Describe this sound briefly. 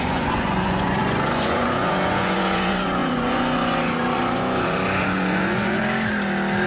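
A car engine held at high revs, its pitch rising and falling over and over, while the tires squeal and spin against the pavement during a donut.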